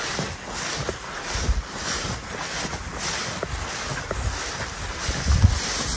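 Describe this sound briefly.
Footsteps swishing through tall meadow grass at a steady walking pace.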